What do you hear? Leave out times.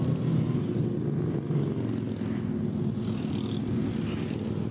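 A procession of cruiser and touring motorcycles riding past one after another, their engines running in a continuous low drone that swells several times as nearer bikes go by.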